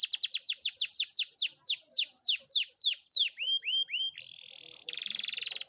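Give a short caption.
Domestic canary singing a long, fast roll of rapid repeated high notes that slows into separate falling sweeps.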